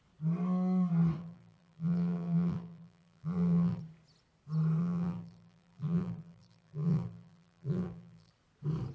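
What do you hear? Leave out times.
Lion roaring in a full bout. The first few calls are long and drawn out.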